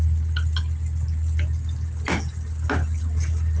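A wooden spatula and a metal fork knock and scrape against a frying pan as chicken pieces are turned. Scattered light clicks, with two louder knocks a little past halfway, over a steady low hum.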